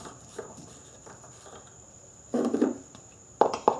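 Small plastic handling sounds as the engine's oil filler cap is taken off and a plastic funnel is set into the filler neck: faint ticks, a short rub past halfway, then two sharp knocks near the end.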